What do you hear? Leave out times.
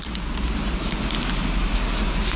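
Brown paper food wrapper crinkling and crackling as it is unfolded by hand, in many irregular sharp crackles, over a steady low background rumble.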